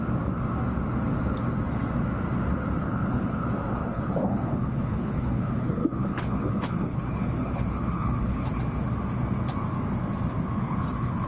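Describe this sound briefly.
Cabin noise of a JR Central 700 Series Shinkansen running: a steady rumble with a faint whine that slowly falls in pitch as the train slows, and a few sharp clicks.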